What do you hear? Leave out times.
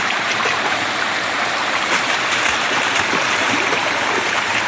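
Shallow rocky creek running steadily over stones and a small cascade, with a few brief splashes from a dog wading through the water.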